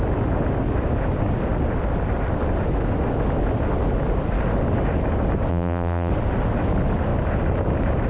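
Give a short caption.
Steady road and wind noise of a car driving at an even speed.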